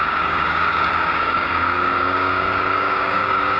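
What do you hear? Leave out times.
Street motorcycle engine running on a climbing mountain road, its note rising, breaking off and rising again several times with the throttle and gear changes, over a steady hiss of wind and road noise.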